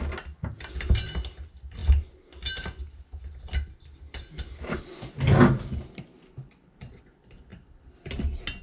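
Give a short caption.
Irregular clicking and clinking of hand tools on metal as the cylinder head bolts of a Poulan 3400 chainsaw are undone.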